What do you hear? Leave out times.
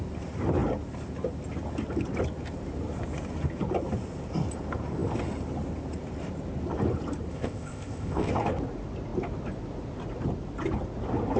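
Water slapping and lapping against the hull of a small moored boat in a swell, in irregular surges, with wind on the microphone.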